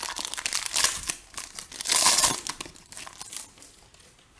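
Foil wrapper of a Panini Optic trading-card pack being torn open and crinkled by hand, a dense crackle that is loudest about two seconds in and dies away near the end.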